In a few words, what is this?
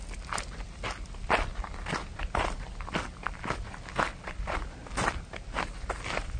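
footsteps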